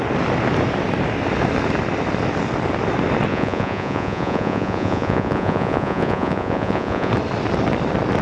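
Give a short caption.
Airbus A300-600F freighter's jet engines running with a steady roar as the airliner touches down and rolls out on the runway.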